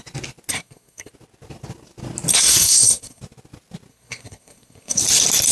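Dogs playing on a hardwood floor: small paw clicks and scuffles, then two louder scrabbling bursts of about a second each with a bright, jingly edge, one a third of the way in and one near the end.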